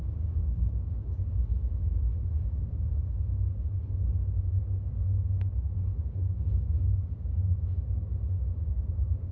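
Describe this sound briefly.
Steady low rumble of an ICF passenger coach running along the track, heard from inside an air-conditioned coach, with a few faint knocks and rattles.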